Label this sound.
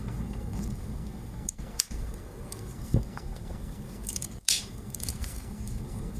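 pocket knife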